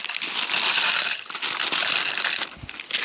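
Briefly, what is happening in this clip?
Ice cubes tumbling from a plastic zip-top bag into a plastic tumbler of coffee, clinking and rattling in several pours, with the bag crinkling.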